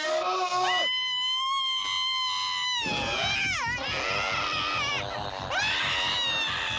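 A woman screaming in terror: a high scream held for about two seconds that breaks off in falling wails, and another high scream near the end. Under it from about three seconds in runs a rough, rapid animal-like snarling from the attacking creature.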